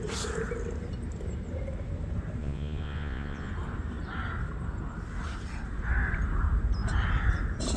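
Crows cawing several times, over the sound of hot water being poured from a camping pot into a vacuum flask. A low rumble grows louder near the end.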